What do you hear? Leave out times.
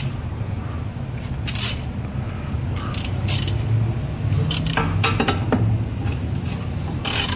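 Hand ratchet wrench with a socket on a long extension, clicking in several short runs as a suspension bolt is turned by hand.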